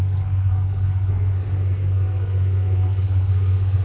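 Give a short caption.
EMD SD-39 diesel freight locomotive approaching, a steady low engine rumble that slowly grows louder.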